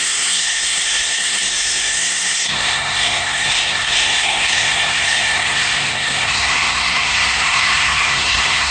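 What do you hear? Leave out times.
Light clicks and taps as a flap disc and its flange nut are fitted onto an angle grinder.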